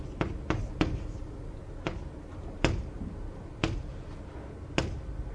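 Writing on a board: about eight sharp, irregular taps spaced half a second to a second apart.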